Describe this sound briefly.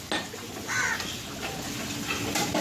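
A heavy butcher's cleaver chopping goat meat and bone on a wooden stump block.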